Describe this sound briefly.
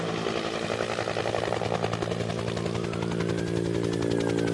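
Helicopter running overhead, a steady beating drone.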